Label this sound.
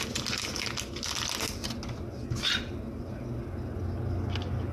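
plastic bag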